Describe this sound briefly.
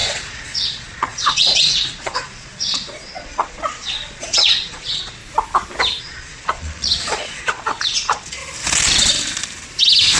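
A peacock and a hen fighting.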